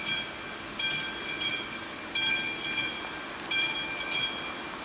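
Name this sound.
crossing bell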